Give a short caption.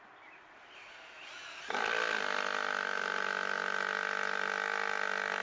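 Cordless drill/driver driving a screw into a pine board.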